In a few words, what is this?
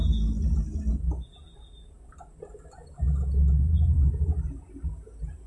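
jeep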